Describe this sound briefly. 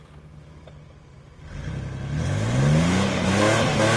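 Chevrolet S-10 pickup idling.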